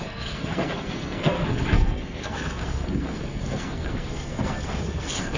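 Spinning fishing reel working under load, its drag and gears turning, as a hooked kingfish pulls against the bent rod. A low thump sounds about two seconds in.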